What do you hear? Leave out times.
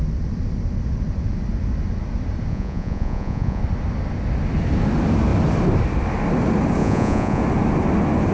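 A Hokuriku Shinkansen train (E7/W7 series) passes through the station at speed. A low rumble builds as it comes out of the tunnel and swells into a loud rush of wind and wheel noise as it goes by.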